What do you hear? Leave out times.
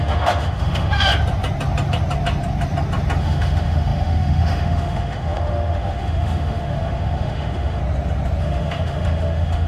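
Truck engine idling steadily, with a few sharp clicks and knocks along the way.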